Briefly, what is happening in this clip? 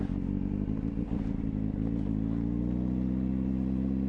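Suzuki GSR400's inline-four engine through a twin Yoshimura exhaust, running at low speed.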